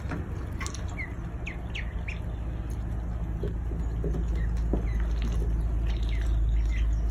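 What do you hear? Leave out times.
A group of ducklings peeping.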